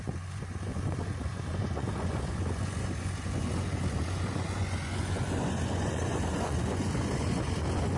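New Holland 3600-2 TX tractor's three-cylinder diesel engine running under load as it pulls a tined cultivator through the soil. It is a steady low drone that grows louder as the tractor comes closer.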